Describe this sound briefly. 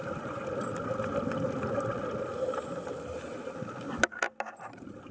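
Underwater ambience picked up by the camera: a steady hum running through the water.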